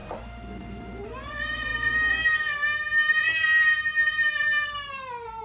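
A cat meowing: one long, drawn-out meow of about five seconds that holds its pitch and then falls at the end, with the start of another meow near the end.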